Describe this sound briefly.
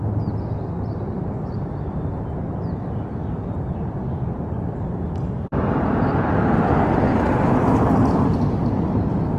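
Outdoor ambience: a steady distant rumble with small birds chirping now and then.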